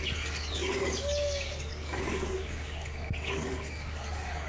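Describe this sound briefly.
Small birds chirping in the background throughout.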